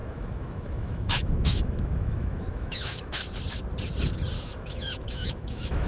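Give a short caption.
Wind rumbling on the microphone in open country.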